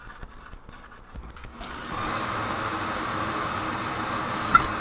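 Brush scrubbing a wet circuit board, faint and scratchy. About two seconds in a steady hiss of air or spray starts, with a single sharp click near the end.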